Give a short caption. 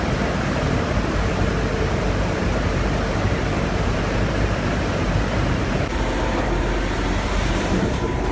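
Running flour-mill machinery: a loud, steady noise from fans, air ducting and milling machines.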